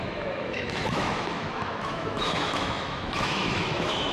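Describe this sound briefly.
Sports shoes squeaking on an indoor court floor as players move.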